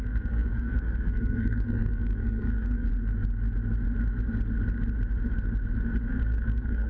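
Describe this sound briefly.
Snowmobile engine and track running steadily at a constant cruising speed, heard close up from a camera mounted on the machine's cowling, with a heavy low rumble underneath.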